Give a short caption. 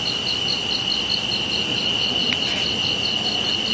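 Crickets calling at night.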